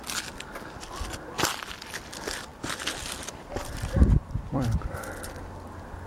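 Footsteps crunching on dry ground and brush: a quick run of irregular crackles and crunches, thickest in the first half.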